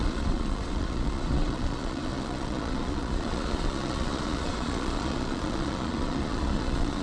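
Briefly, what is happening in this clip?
A car driving along a town road, heard from inside the cabin: steady engine and road noise.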